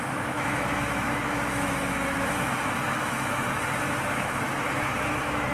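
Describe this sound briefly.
Caterpillar 312C excavator's diesel engine running steadily while it digs and loads soil into a dump truck, with a few short knocks along the way.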